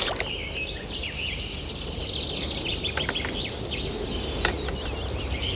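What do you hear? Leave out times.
Birds singing with many short chirping phrases over a steady low rumble.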